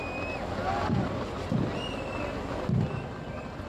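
Fireworks going off: three sharp bangs about a second, a second and a half and three seconds in, over the steady noise of a large outdoor crowd, with a few brief high whistles.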